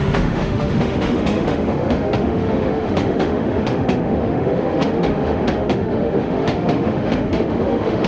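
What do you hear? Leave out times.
Narrow-gauge steam passenger train of the White Pass & Yukon Route, hauled by 2-8-2 No. 73, rolling past.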